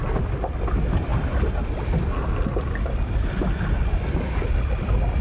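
Wind buffeting the microphone over water moving against a small boat's hull: a steady rumbling haze with a few faint ticks.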